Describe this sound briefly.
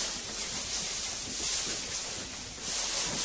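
Sheep feeding on a freshly opened bale of oat hay: steady rustling and crackling of dry oat straw as they pull at it and chew.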